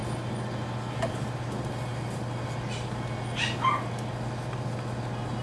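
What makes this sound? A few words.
puppy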